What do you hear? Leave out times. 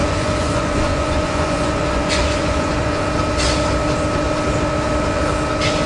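Metre-gauge steam locomotive running on the rack line, its working noise growing louder as it approaches.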